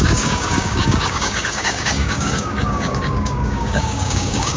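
French bulldog panting. Behind it a siren's wail falls slowly in pitch and swoops back up near the end.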